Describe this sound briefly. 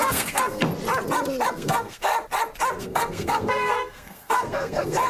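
A dog barking aggressively, many short barks in quick succession.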